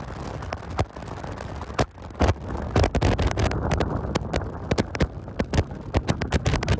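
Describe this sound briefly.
Motorcycle engine running steadily at cruising speed under a rush of wind on the microphone.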